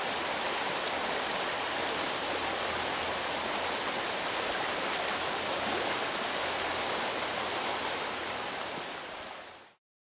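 Creek water running steadily over a riffle, an even rushing noise that fades out near the end.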